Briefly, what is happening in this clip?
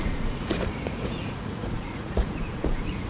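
Forest ambience: a steady high-pitched insect drone.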